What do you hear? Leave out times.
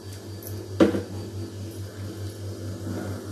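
Cumin seeds sizzling faintly in hot oil in a kadhai, over a steady low hum. A few short sharp sounds cut in.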